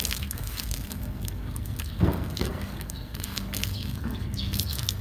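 Water poured from a plastic scoop splashing over a wet, soapy dog's coat and pattering onto the ground in a run of small splashes and drips.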